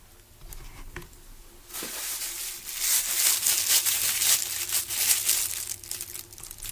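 Clear plastic wrapping crinkling and rustling as a hand handles a bagged aerial firework shell, busiest in the middle.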